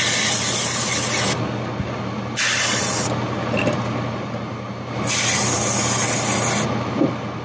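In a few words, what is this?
airbrush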